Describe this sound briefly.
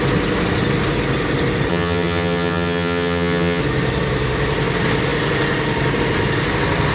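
Engine of the vehicle carrying the camera, running steadily at low speed, heard through the cab.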